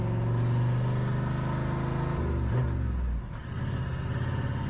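Toyota LandCruiser Troop Carrier engine running as it drives slowly along a sand beach, heard from inside the cab. The engine note dips and changes briefly about halfway through, then runs steadily again.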